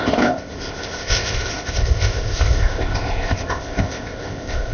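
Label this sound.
handling noise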